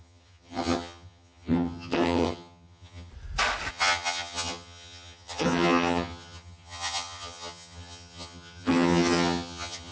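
Stiff plastic boards clattering and scraping as they are handled and stood against a metal door. There are about five loud knocks spread over ten seconds, with softer scraping between them.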